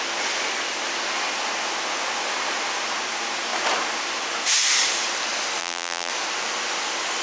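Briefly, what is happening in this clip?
E231-series electric commuter train at a station platform: a steady hiss.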